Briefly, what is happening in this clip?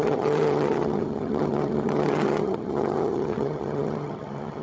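Brushless electric motor and five-blade propeller of an E-flite Spitfire Mk XIV 1.2m RC plane, heard from on board.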